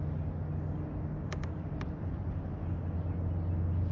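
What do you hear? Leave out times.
A low, steady motor hum with a few light clicks.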